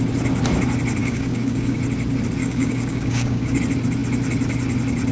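Yellow colouring pencil scratching lightly over drawing paper in small circular strokes, filling in a coloured area.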